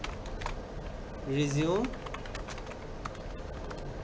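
Typing on a computer keyboard: irregular keystroke clicks. A voice gives a short rising hum about halfway through.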